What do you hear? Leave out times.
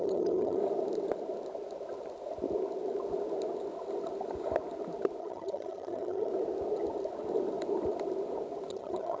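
Muffled underwater water noise recorded by a submerged camera: a steady low rushing with scattered sharp clicks.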